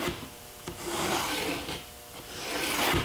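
Pencil scratching along a straightedge across a zebrawood board, in a few soft strokes, with one light knock near the end.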